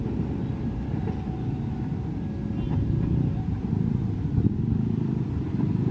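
Motorcycles and road traffic running at a railway level crossing, a steady low rumble.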